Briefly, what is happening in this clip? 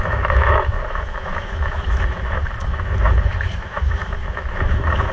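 Sea kayak paddling: the paddle blade dips and pulls through calm sea water, splashing and dripping, while water washes along the hull of a Prijon Seayak 500 LV. A low wind rumble sits on the microphone underneath.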